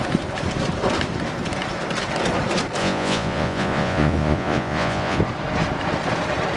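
Sailboat under way: wind buffeting the microphone and water rushing along the hull, with frequent small clicks and knocks.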